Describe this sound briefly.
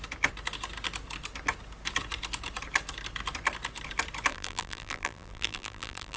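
Touch typing at about 60 words per minute on a KBParadise V60 Mini mechanical keyboard with tactile Cherry MX Clear switches: a dense, uneven run of key clacks with a few brief pauses.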